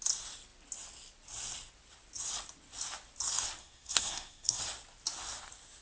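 A hand rubbing and mixing a crumbly, dry mixture of roasted wheat flour, sugar, chopped nuts and crushed edible gum in a stainless steel bowl. It makes faint, soft gritty rustles about twice a second.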